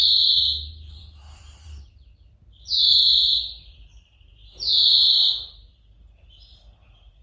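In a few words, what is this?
greenfinch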